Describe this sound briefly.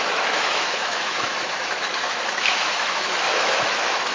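Pool water splashing and sloshing as a polar bear swims and wrestles a floating blue plastic tank.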